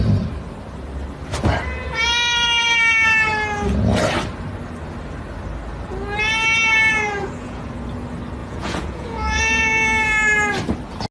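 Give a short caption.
A cat meowing.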